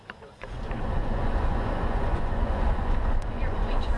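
Bus on the road, heard from up front: a loud, steady low rumble of engine and road noise that cuts in suddenly about half a second in, after a few faint clicks.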